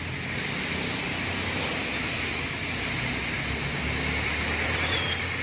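Traffic on a rain-soaked street: a jeepney and other vehicles pass close by, engines running low under a steady hiss of tyres on the wet road.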